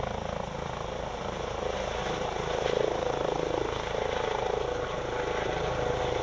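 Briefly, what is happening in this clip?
Air ambulance helicopter lifting off and flying away.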